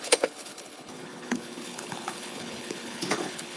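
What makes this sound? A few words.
cooking pan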